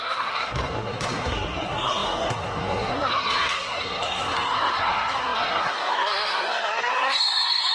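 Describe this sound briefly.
Volleyball match in a large sports hall: players and supporters shouting and cheering, with the ball striking hands and floor. Everything echoes around the hall.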